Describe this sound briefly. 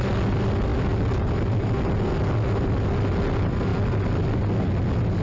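Spec Miata race car's four-cylinder engine at high revs, heard from inside the stripped cabin.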